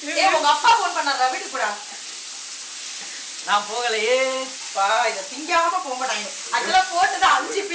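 Onion, tomato and mutton frying in oil in a pan while being stirred with a spatula: a steady sizzle, heard on its own for a moment about two seconds in, with voices talking over it before and after.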